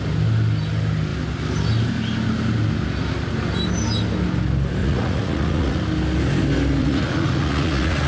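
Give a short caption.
Toyota LandCruiser 4WD engine working under load, revving up and down as the vehicle crawls over a rutted, rocky track.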